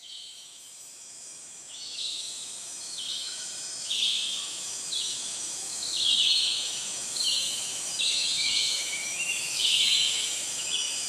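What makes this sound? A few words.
insects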